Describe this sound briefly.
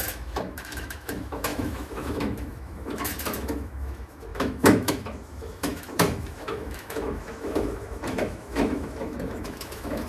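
Irregular clicks, clinks and knocks of tools and metal parts as a Viessmann Vitodens 100 combi boiler is taken apart to get at its main heat exchanger.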